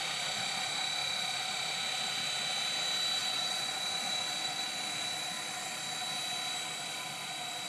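Align T-Rex 600 radio-controlled helicopter hovering and flying low, its rotors and drive giving a steady high whine over rotor wash. The sound eases slightly in loudness near the end.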